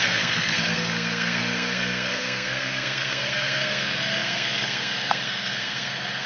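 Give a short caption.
Two ATV engines running as the quads ride away.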